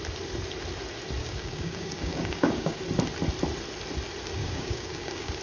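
Low, steady sizzling of bitter gourd, onion and tomato frying in a kadhai, with a couple of faint clicks about halfway through.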